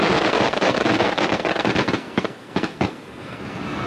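Fireworks at a festival: a string of firecrackers crackling rapidly, thinning out about one and a half seconds in to a few separate sharp bangs, with one last bang near the end.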